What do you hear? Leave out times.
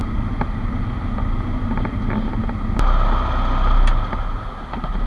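Cessna 172's engine and propeller running, heard from inside the cabin.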